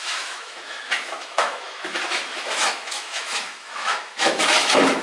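A person clambering over large rough blocks in a narrow doorway: irregular scraping and rubbing of clothes and shoes on stone, with shuffling and small knocks. The loudest scrapes come near the end.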